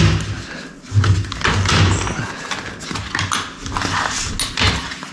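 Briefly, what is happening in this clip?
An upholstery extraction tool and its hoses being handled and hooked up. Irregular plastic knocks and clunks come as the vacuum hose and the solution line's brass quick-connect fittings are fitted.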